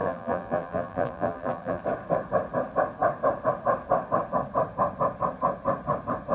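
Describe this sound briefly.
Steam locomotive working away up the line.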